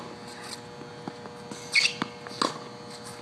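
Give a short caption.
Tennis balls hit with a racket on a hard court.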